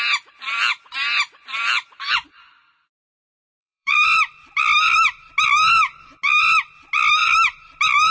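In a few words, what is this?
frog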